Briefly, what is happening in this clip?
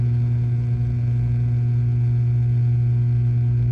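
ATR 72-600 turboprop's Pratt & Whitney PW127M engine and six-blade propeller at takeoff power, heard from inside the cabin beside the propeller: a loud, steady low drone under a rushing noise.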